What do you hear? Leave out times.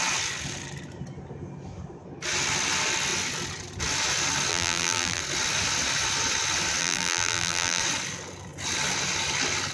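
Cordless power ratchet running in five bursts.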